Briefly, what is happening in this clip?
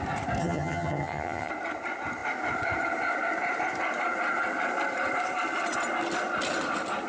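Steampunk pram built as a miniature steam locomotive, pushed over brick paving: a steady mechanical rumble with fine rapid clatter from its spoked wheels and gear work, and a few louder knocks.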